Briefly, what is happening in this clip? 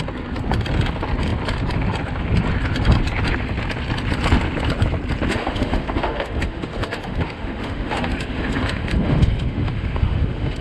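Giant Trance full-suspension mountain bike descending a rough dirt forest trail at speed, heard from a camera mounted on the rider or bike: the tyres roll over dirt and roots, and the bike rattles and knocks constantly over a steady rushing noise.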